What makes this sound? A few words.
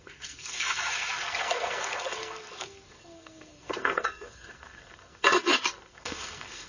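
water pouring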